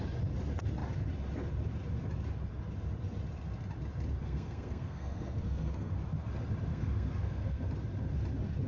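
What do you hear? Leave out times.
Steady rumble and clatter of train wheels running over rails, heard from on board, while a freight train of tank and gondola wagons passes close by on the next track.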